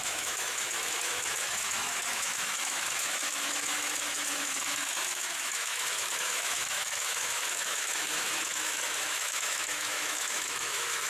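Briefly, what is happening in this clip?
Model freight train of an EH200 electric locomotive and tank wagons running on plastic model track: a steady whirring hiss from the motor and gearing, with fine rapid clicking of the small wheels over the rail joints.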